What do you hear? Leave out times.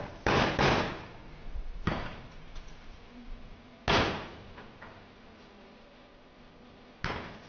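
Shotgun shots at an Olympic trap range, each ending in a short echo.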